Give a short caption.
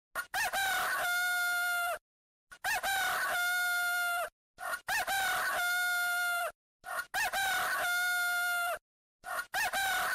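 Rooster crowing loudly.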